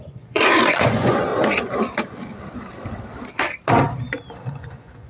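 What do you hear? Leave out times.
Skateboard on concrete: a run of sharp wooden clacks as the board's tail and wheels slap down, about seven in all.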